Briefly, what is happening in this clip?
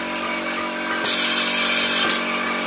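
Locally made ventilator running: a steady motor hum.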